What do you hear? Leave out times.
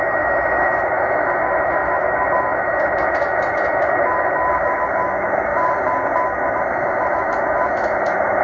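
Morse code from the M12 number station received on a shortwave radio in upper sideband: a keyed beat tone of about 1 kHz sending in runs with short pauses between them, over a steady layer of shortwave hiss and a faint steady whistle.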